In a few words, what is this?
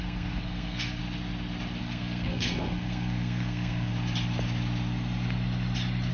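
combine harvester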